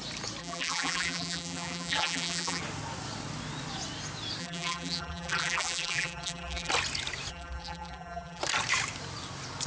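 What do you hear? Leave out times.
Water splashing and trickling in a plastic basin as hands scoop and pour it over a baby monkey during a bath: irregular splashes and drips, some in quick runs.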